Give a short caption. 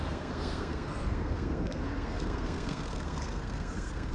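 Wind noise on a GoPro's microphones while cycling through city traffic, with cars passing; the wind noise is heavier than it should be because the furniture-pad windscreens on the microphones are badly stuck on.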